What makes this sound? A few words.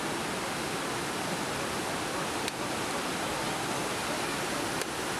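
waterfall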